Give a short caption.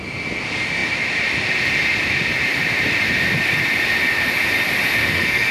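Tokaido Shinkansen N700-series high-speed train passing by.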